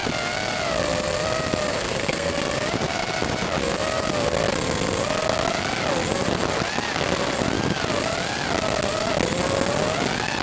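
Brushless motors (2205, 2300 KV) and propellers of a 5-inch FPV racing quadcopter whining in flight, the pitch rising and falling as the throttle changes, over a steady hiss.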